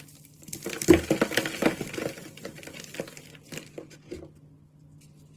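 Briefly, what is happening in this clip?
Hands crushing a glitter-coated block of gym chalk, the block cracking and crumbling into powder with crunching and sharp snaps.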